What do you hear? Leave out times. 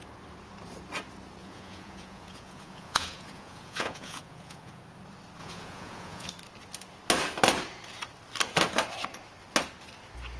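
Scattered sharp clicks and clatters of metal parts and hand tools handled on a stainless steel workbench as a waste oil burner nozzle assembly is taken apart.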